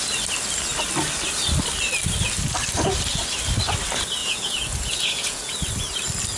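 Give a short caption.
Chickens clucking and chirping, many short calls throughout, with soft low thumps now and then.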